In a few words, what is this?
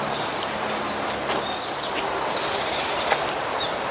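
birds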